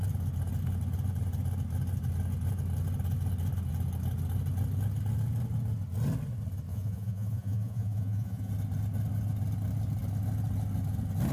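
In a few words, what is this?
car engine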